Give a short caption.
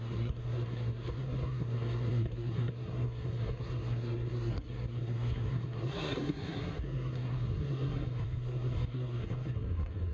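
Racing powerboat's engine running hard at speed, heard from on board over a rush of wind and water.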